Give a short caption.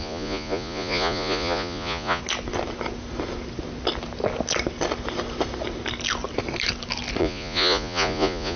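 Close-miked chewing of a fried-chicken twister wrap with lettuce and tomato in a tortilla: wet mouth sounds broken by irregular sharp crunches and crackles.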